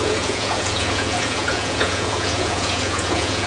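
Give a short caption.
Kitchen tap running into a stainless-steel sink while something is rinsed under it, with a few light clinks.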